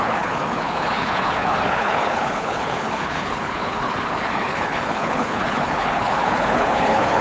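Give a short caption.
Passenger train carriages rolling along the track.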